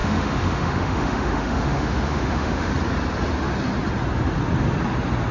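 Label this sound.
road traffic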